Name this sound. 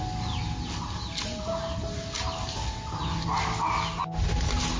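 chicken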